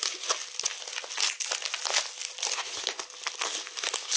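Red metallic plastic bubble mailer crinkling and crackling in irregular bursts as it is handled and opened by hand.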